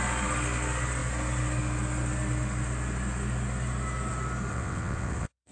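Backhoe loader's engine running at a steady speed as the machine drives along carrying a long log. The sound cuts off abruptly near the end.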